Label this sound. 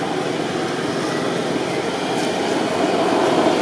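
rumble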